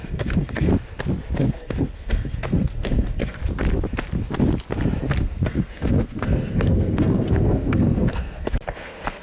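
Running footsteps on a dirt trail, a quick steady rhythm of footfalls close to a handheld camera carried by the runner, with low rumble from the camera being jostled.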